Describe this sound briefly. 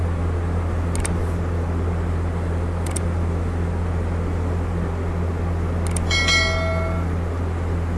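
A steady low hum, with a few faint taps and clicks from a phone box being opened.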